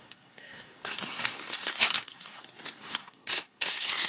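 Aluminium foil crinkling and crackling as hands pull it open and unwrap it, starting about a second in, with a short break just past the middle.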